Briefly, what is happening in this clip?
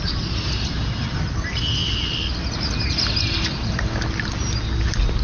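Steady low rush of a flowing creek running high.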